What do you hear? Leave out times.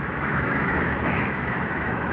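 Archival World War II tank-battle recording: a steady, dense rumble of tanks on the move, with no single shot standing out.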